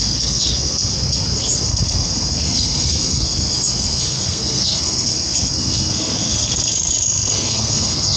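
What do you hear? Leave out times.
A steady, high-pitched insect drone, with scattered short, falling bird chirps.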